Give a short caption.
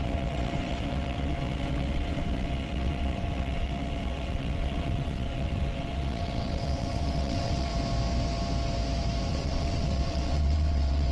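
A vehicle travelling along a road: steady engine and road rumble with a thin, steady whine.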